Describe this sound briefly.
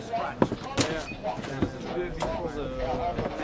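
Several people talking indistinctly, with a few sharp knocks and clatters among the voices.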